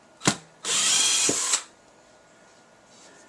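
Cordless drill running in one burst of about a second, driving a wood screw into a wooden board, just after a sharp knock. The screw is not biting, since there is no wood beneath it, which the owner takes as a sign that his screws are too short.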